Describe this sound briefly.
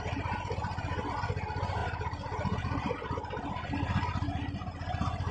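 Tractor diesel engine running steadily under load while pulling a cultivator through dry soil. A strong steady hum comes and goes over the engine noise.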